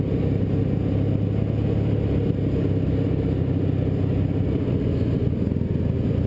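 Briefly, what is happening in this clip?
Racing lawn tractor engine running hard at high revs, heard up close from the driver's seat.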